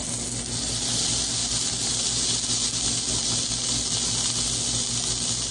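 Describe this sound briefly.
A venison sausage patty frying in bacon grease in a cast-iron skillet, sizzling steadily, with a few light clicks and scrapes of a metal spatula.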